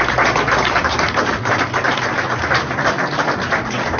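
A small group of people applauding: many overlapping hand claps in a steady run.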